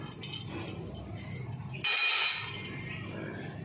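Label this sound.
tongs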